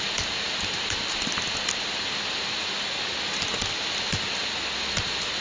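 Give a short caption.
Computer keyboard being typed on in short, scattered runs of keystrokes over a steady background hiss.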